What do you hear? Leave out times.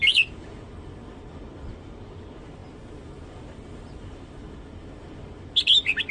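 Red-whiskered bulbul singing two short, bright phrases of a few quick notes each.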